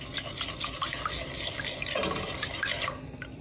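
A metal spoon stirring and tapping in a pot of watery broth, making soft liquid sloshes and many small, light clicks against the pot.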